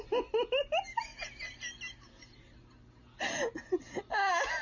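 A person laughing: quick high-pitched bursts of laughter in the first second, then louder laughter with a long, high wavering squeal near the end.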